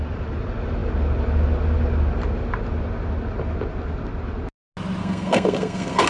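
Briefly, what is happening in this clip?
Plastic food containers cracking and snapping as a car tyre rolls over them, in several separate crushes of sharp cracks, over the low steady running of the vehicle's engine.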